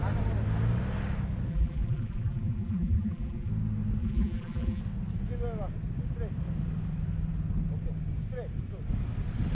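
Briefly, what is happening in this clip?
Off-road 4x4's engine running at low revs as it crawls over slickrock, a steady low rumble that rises and falls in pitch now and then, with faint voices over it.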